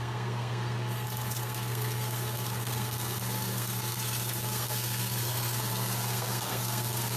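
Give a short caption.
Oil sizzling in a frying pan as tomato quarters fry.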